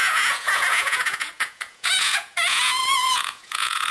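Girls' high-pitched, shrieking laughter, first breathy and rapidly pulsing, then in several short squealing bursts.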